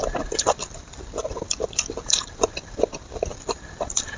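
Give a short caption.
A person chewing food close to the microphone.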